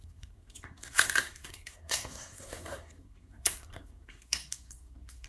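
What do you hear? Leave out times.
Close-miked eating sounds: chewing and smacking on fried crab, with the shell cracking and crunching in irregular sharp clicks.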